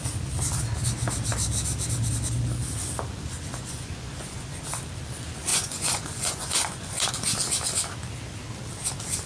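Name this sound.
pencil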